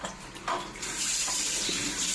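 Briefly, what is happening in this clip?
Bathroom tap running into a sink with a steady rush of water and occasional splashes and knocks.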